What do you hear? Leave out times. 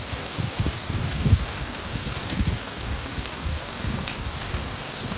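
Steady summer rain falling.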